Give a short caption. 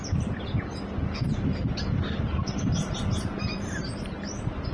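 A tui singing: a scattering of short, high-pitched chips, clicks and whistled notes. A low rumble runs underneath.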